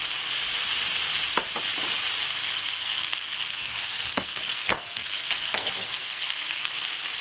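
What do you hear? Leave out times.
Sliced vegetables sizzling steadily in a hot wok while a wooden spoon stirs them.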